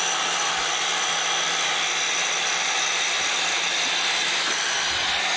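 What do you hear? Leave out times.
EGO POWER+ cordless power head driving its 22-inch bristle brush attachment, the spinning brush sweeping through dead lawn grass with a steady electric whir.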